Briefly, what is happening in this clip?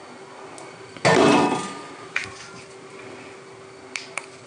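Kitchenware clattering.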